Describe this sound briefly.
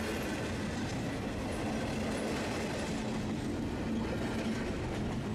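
Freight train cars passing at speed.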